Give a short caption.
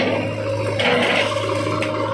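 Diesel engines running: a Sonalika DI 42 tractor manoeuvring its trailer and a JCB 3DX backhoe loader, a steady low hum under a rough rushing noise with a few knocks.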